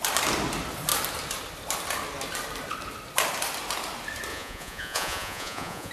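Badminton rally in a large gymnasium: rackets striking the shuttlecock roughly once a second, each hit echoing through the hall, with short squeaks of court shoes on the floor between the hits.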